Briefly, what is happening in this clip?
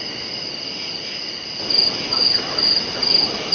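Crickets chirping at night.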